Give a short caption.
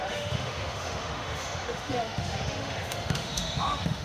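Indoor volleyball in a large sports hall: the ball being struck and bouncing, with voices of players and spectators throughout.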